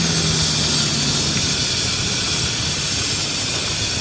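Steady hiss of a venturi orifice steam trap discharging hot condensate with flash steam at its outlet, which the maker takes as a trap working efficiently with no live steam loss. Under it, a heater-battery fan motor's hum sags slightly in pitch and fades out about a second in as the switched-off fan winds down.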